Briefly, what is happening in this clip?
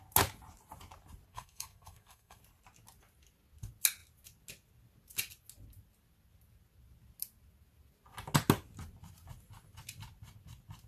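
Sharp clicks and knocks of a screwdriver and small tools being handled, scattered through the first part.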